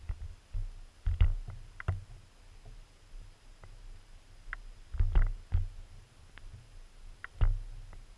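Footsteps and handling knocks from a hand-held camera carried by someone walking over grass and dirt. There are a few irregular dull thumps over a low rumble, the loudest about a second and a half, five, and seven and a half seconds in.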